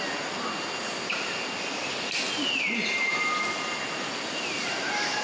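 Forest ambience: a steady hiss with a few faint whistled calls, the loudest a falling whistle about two and a half seconds in that levels off and holds for about a second. Two short sharp clicks come before it.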